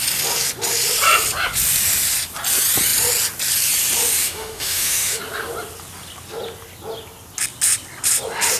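Aerosol can of oven cleaner spraying onto cast iron stove parts: about six long sprays of roughly a second each, then a quick string of five short bursts near the end.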